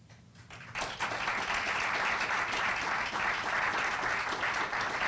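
Audience applause that breaks out about a second in after a short quiet and keeps going steadily.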